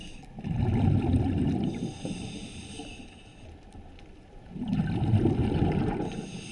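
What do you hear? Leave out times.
Underwater scuba breathing through a regulator.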